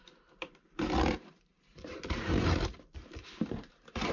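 Packing tape on a cardboard shipping box being slit with a box cutter, the blade and cardboard scraping in three noisy strokes: one about a second in, a longer one around two to three seconds, and one near the end.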